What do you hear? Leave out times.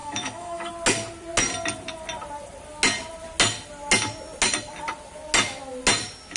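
Hand hammer striking the steel rotor shaft of a sand-crushing hammer mill, driving it through the hammer blades.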